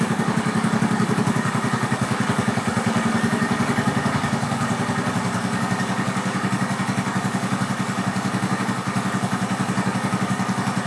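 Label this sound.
motorcycle engine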